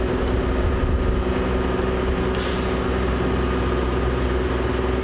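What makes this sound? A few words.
fire truck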